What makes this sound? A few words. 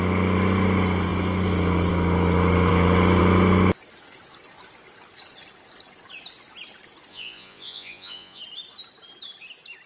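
combine harvester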